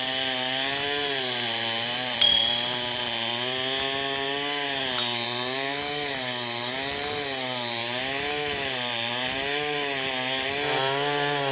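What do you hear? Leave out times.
Two-stroke chainsaw ripping lengthwise along an old tree trunk.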